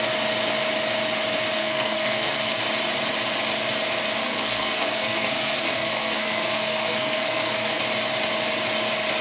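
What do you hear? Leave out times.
Smart & Brown Model A lathe starting up and settling into a steady running whine.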